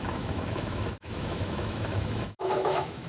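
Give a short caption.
Coconut milk simmering in a wok with a steady hiss.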